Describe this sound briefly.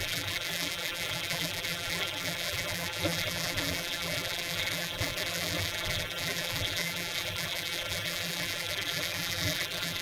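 Front-loading washing machine on its final rinse: a steady motor hum as the drum turns the shirts through the water.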